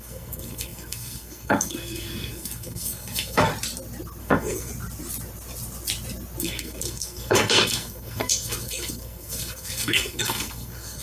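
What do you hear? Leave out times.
Kitchen scissors snipping grilled carne asada, with scattered clicks and knocks against the plate and tray and the soft mouth sounds of eating.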